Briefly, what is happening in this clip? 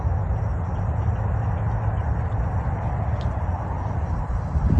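Crickets chirping in a steady, evenly pulsed high trill over a constant low background rumble.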